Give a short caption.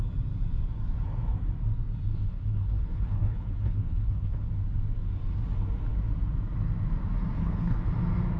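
Steady low rumble of a car's road and engine noise, heard from inside the cabin while driving in city traffic.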